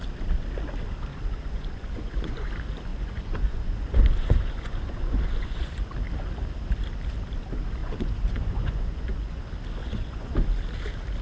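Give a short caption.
Kayak paddle strokes dipping and splashing in calm water at a regular pace. Wind on the microphone makes a low rumble throughout.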